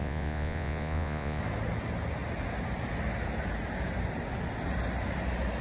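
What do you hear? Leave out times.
Steady road traffic noise: a continuous rumble and hiss of passing cars, without a break.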